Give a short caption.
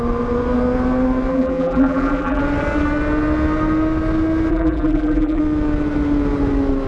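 Kawasaki ZX-6R 636 inline-four running through an Austin Racing GP1R aftermarket exhaust while being ridden.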